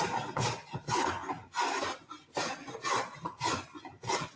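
Scrub plane cutting across a rough board face in quick diagonal strokes, about two rasping shaving strokes a second. The strokes are taking down a convex high spot to flatten the board.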